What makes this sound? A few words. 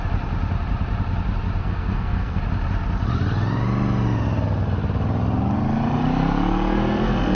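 motorcycle engine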